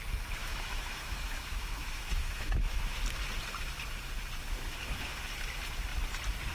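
Water lapping and a low wind rumble on the microphone aboard a fishing boat, with one sharp knock about two seconds in.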